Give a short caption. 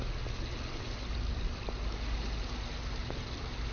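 Steady outdoor noise of wind rumbling on the microphone, with water running along a concrete channel.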